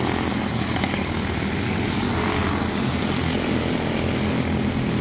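Several Honda-powered quarter midget race cars running together as a pack, their small engines making a steady, loud drone as they lap a dirt oval.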